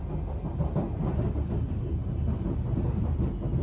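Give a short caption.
Steady low rumble inside a moving Kawasaki C151 MRT car: wheels on the track and the traction motors running at speed.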